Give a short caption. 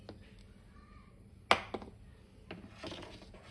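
Dishes and cutlery clinking and knocking as they are handled, in about ten separate sharp clinks at irregular spacing.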